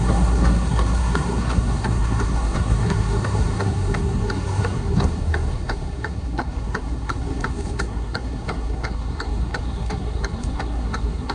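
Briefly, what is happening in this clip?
Semi truck's diesel engine running, heard inside the cab.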